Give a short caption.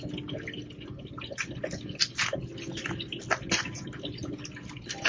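Kitchen scissors snipping and cracking through a lobster tail's shell: irregular sharp clicks and crunches.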